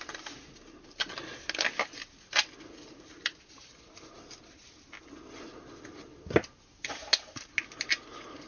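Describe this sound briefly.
Irregular small clicks, scrapes and taps as a coiled steel return spring is worked by hand into a chainsaw starter's plastic ratchet pulley.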